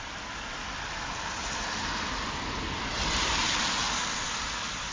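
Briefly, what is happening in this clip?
A car passing on a wet road, its tyres hissing.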